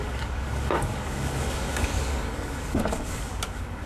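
Knocks from a PC case being handled and turned on a workbench: one sharp knock about a second in and a softer one near three seconds, over a low steady hum.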